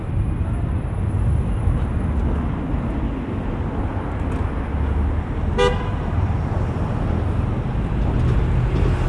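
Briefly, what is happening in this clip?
City street traffic: engines and tyres going by.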